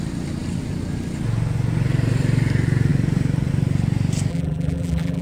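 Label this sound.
vehicle engine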